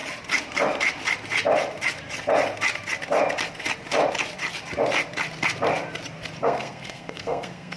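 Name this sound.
spoon scraping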